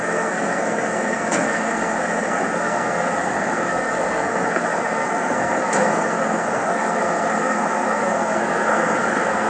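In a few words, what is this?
machinery engine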